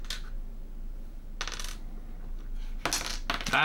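Game coins and pieces clinking and rattling in a plastic component organizer as a hand picks through them, in a few short separate bursts. A brief voice sound near the end is the loudest thing.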